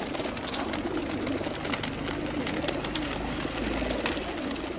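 Many racing pigeons cooing together inside stacked plastic transport crates, a continuous overlapping murmur of coos, with scattered sharp clicks as the crate doors are handled.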